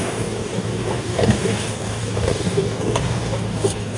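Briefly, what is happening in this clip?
Outboard motor of an inflatable boat running at a steady hum, with wind on the microphone and a few sharp knocks of water against the hull.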